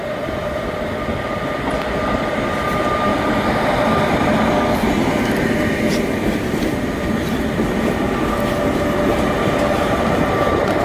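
Trains rolling slowly over the station tracks: a steady rumble of wheels on rail with a thin, steady whine, swelling a little in the middle, and a few sharp clicks near the end.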